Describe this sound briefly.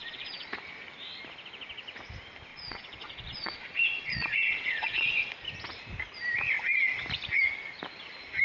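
Several songbirds singing at once, a mix of overlapping trills, warbles and short repeated notes.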